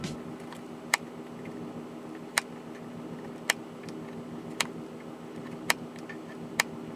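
Sharp single ticks at an even pace, about one a second, over a steady low hum.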